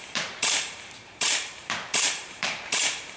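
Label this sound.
airsoft pistol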